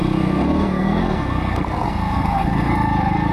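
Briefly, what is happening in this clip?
Small single-cylinder pit bike engine on the move, revving up and falling back through the gears.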